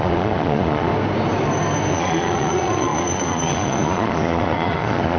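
E2-series Shinkansen train rolling slowly into the station platform, running with a steady hum and noise. A thin, high, steady squeal rises over it from about one and a half seconds in until just past four seconds.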